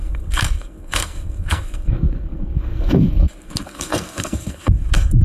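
Sharp, irregular cracks and snaps of wood, about eight over several seconds, followed near the end by heavier low thumps and rustling.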